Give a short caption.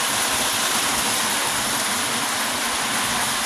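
Lionel post-war O-gauge steam locomotives and tinplate cars running on three-rail track: a steady whirring rattle of electric motors and metal wheels on tinplate rail, with a thin high whine over it.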